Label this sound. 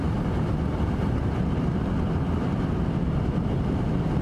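car interior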